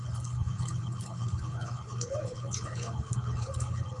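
Close-up chewing and wet mouth clicks of someone eating soft Filipino rice cake (kakanin), over a steady low hum.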